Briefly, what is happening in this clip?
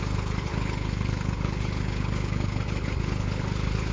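Lawn tractor engine cranked over by its starter, hot-wired after the key did nothing, with a rapid steady pulsing.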